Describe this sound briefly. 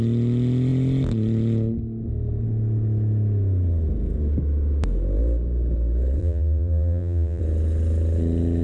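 Exhaust of the 2024 Maserati GranTurismo Modena's twin-turbo 3.0-litre Nettuno V6, heard at the tailpipes: a steady drone.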